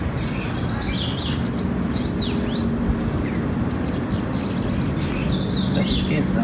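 Bananaquits singing: a rapid run of high, thin chirps and quick rising and falling notes, overlapping one another.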